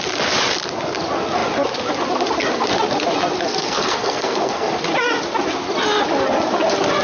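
A large flock of chickens calling: a busy mix of soft clucks and short chirps with many small clicks, and one clearer call about four and a half seconds in. A loud hiss cuts off about half a second in.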